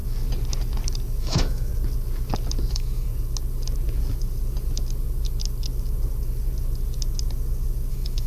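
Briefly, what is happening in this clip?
Pet rodent nibbling a corn chip: scattered, faint crisp clicks of teeth on the chip.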